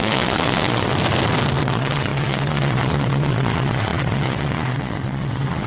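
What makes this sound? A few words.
jet engine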